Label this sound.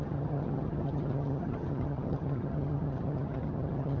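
airliner cabin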